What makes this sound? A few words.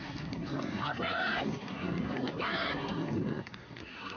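shouting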